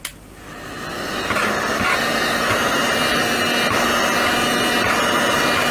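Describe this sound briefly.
Hot air gun blowing steadily.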